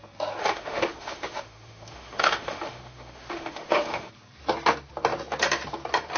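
Irregular clicks, taps and rattles of hands handling the hard plastic turret and hull of a 1/16 scale RC tank while wiring is fed through the turret ring, with the louder knocks about two seconds in and around three and a half to five and a half seconds in.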